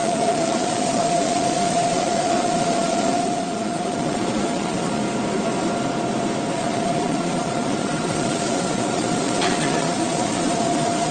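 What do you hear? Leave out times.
Steel melt-shop machinery noise: a steady hum with several held whining tones.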